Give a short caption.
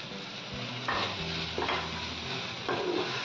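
Chopped onion, tomato, carrot and capsicum frying with freshly added ground spices in a non-stick kadai: a steady sizzle as a metal spatula stirs the mix.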